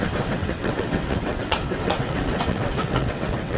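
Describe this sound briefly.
Steam-hauled heritage train heard from an open carriage window as it runs.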